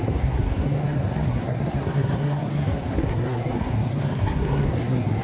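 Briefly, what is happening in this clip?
Steady noisy background with a low hum that comes and goes.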